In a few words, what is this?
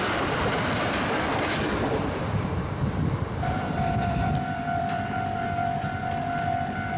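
train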